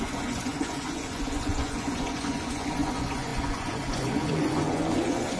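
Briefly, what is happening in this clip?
Water running and pouring steadily.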